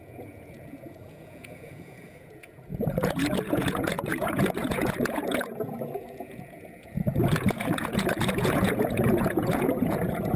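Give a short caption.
Scuba regulator exhaust bubbles heard underwater.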